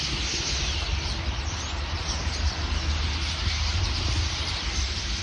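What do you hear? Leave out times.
A large flock of starlings chattering, a dense steady wash of many overlapping calls, over a low background rumble.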